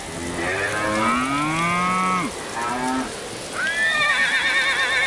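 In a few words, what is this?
horse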